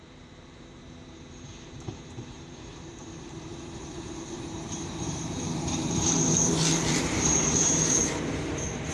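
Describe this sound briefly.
A BB 67400 diesel locomotive running light along the station tracks.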